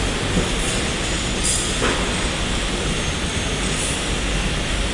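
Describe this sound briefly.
IBR roof panel roll forming machine running: a steady mechanical drone with the steel sheet rubbing and scraping through the forming rollers.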